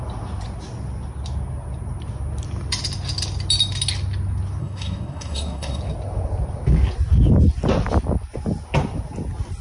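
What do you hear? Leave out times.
Scattered clicks, taps and light rattles from hands working a replacement throttle grip on a dirt bike's handlebar, over a steady low hum.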